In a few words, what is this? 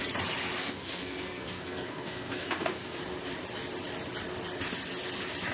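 packing machine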